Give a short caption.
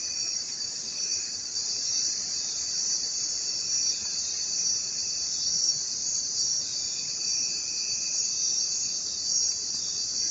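Night insect chorus: a steady high-pitched trilling.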